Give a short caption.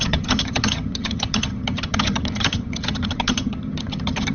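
Razer Ornata V2 mecha-membrane keyboard being typed on fast and continuously: a dense stream of key clicks, broken by brief pauses now and then.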